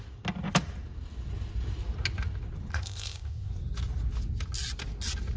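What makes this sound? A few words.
ratchet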